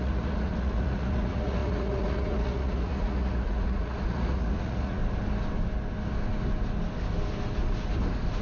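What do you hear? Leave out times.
City bus running through wet, flooded streets, heard from inside the driver's cab: steady drivetrain noise with a constant hum and tyres hissing through standing water.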